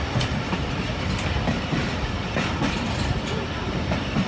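Express passenger train rolling slowly through a station loop line, its wheels clacking irregularly over rail joints and points above a steady rumble.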